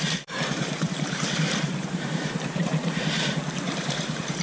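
Seaside ambience: steady wind noise on the microphone with small waves washing against the rocks, the sound cutting out for an instant about half a second in.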